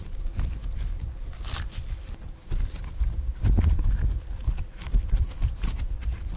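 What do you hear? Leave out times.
Slime being worked by hand close to the microphone.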